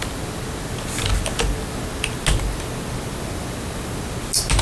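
Computer keyboard keystrokes: scattered clicks in small groups, the loudest run near the end, over a steady background hiss.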